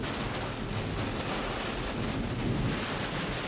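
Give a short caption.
Hurricane-force wind blowing hard and steadily, with repeated gusts buffeting the camcorder microphone.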